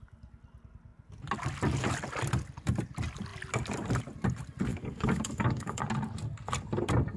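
A freshly caught carp flapping on the wooden deck planks of a small boat, a rapid irregular run of slaps and knocks against the boards starting about a second in.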